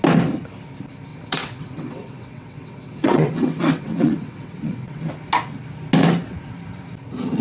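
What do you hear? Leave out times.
Wooden frame pieces and steel hand tools being handled and set down on a workbench.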